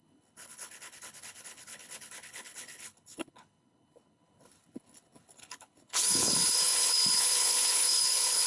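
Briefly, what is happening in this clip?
A green abrasive scouring pad scrubbed back and forth along a rusted steel vernier caliper beam, in three bouts of rubbing.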